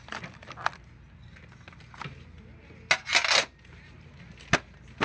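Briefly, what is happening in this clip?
A metal Hershey's tin being handled on a table: a string of light clicks and metallic knocks.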